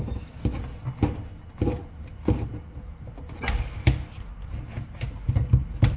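Plastic clicks and knocks of a Wirquin Néo PVC sink trap being handled, screwed on at the top and twisted a quarter turn into its push-fit connection below, with a brief scraping rustle about three and a half seconds in.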